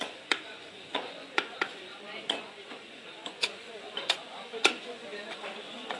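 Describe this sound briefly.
Heavy knife chopping through a large rohu (rui) fish on a wooden log chopping block: about a dozen sharp, irregularly spaced chops.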